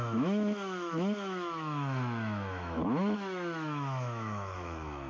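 Honda CR125 two-stroke single-cylinder motocross engine revved in three quick throttle blips, the revs sliding slowly back down after each, longest after the third.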